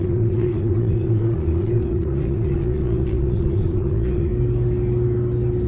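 A steady low hum with no change in pitch or level, with faint soft handling sounds over it.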